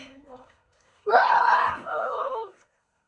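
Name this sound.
boy's voice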